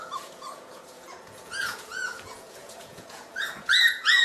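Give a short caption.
Three-week-old Labrador retriever puppies whimpering and squealing.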